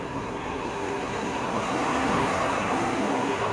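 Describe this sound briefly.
Diesel locomotive hauling passenger carriages into the station, approaching and passing close by on the platform track.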